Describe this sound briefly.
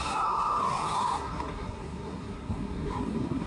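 Distant FPV quadcopter's motors whining, the pitch swooping up and down again and again as the throttle changes during acrobatic flying.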